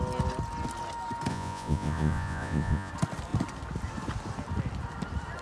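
A horse's hooves cantering on a sand arena surface: a run of dull thuds, loudest about one and a half to two and a half seconds in.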